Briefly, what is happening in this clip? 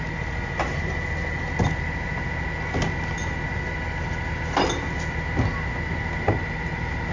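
Rear-loader garbage truck with a McNeilus body idling at the curb.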